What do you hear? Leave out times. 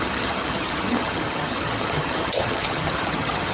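Small metallic clicks of hand transfer tools and latch needles on a bulky double-bed knitting machine as cable stitches are moved by hand.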